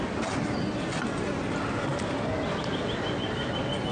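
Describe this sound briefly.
A boti blade cutting through a peeled modhumala vegetable, a few crisp, separate slicing clicks spread out, over rural outdoor background noise.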